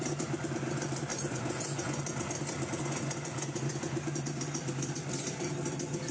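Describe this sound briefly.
Honda NSR 250 MC21's two-stroke V-twin idling steadily, with the clatter of its dry clutch, which is normal for a dry clutch and not a sign of engine damage.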